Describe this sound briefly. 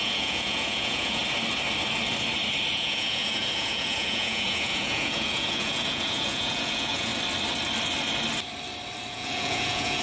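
Hankook CNC lathe taking a heavy roughing cut along a stainless steel roll with a CNMG insert and flood coolant: a loud, steady, high-pitched hiss of cutting.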